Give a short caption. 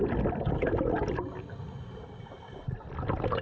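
A scuba diver breathing through a regulator underwater.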